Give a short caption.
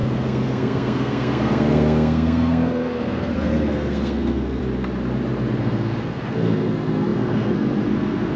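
Fiat 500 Abarth's turbocharged four-cylinder engine running through a catless downpipe and 2.5-inch cat-back exhaust.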